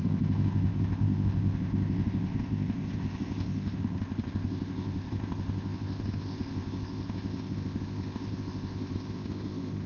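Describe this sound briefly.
2002 Honda RC51 SP2's 90-degree V-twin, fitted with a Yoshimura slip-on exhaust, turns over briefly on the starter, catches and settles into a steady idle.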